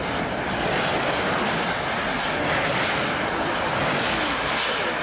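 Ice-racing cars driving through a snow-covered corner, a loud, continuous motor sound whose pitch rises and falls as they pass.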